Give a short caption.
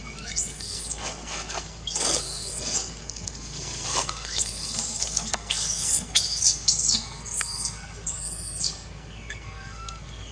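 Infant long-tailed macaque crying in distress.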